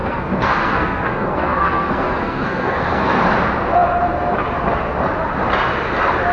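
Ice hockey rink noise during play: skates scraping and sticks on the ice in a steady rush, surging about half a second in and again around five and a half seconds in, with brief distant shouts echoing in the arena.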